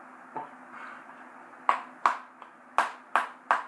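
A tin of Copenhagen Wintergreen moist snuff being packed by tapping its lid with a finger (a top pack). After a softer tap or two, sharp taps begin about two seconds in and come about three a second.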